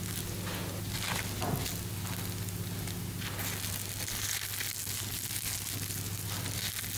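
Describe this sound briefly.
Battered, fried zucchini fritters being torn apart by hand, giving several spells of crackly tearing over a faint steady low hum.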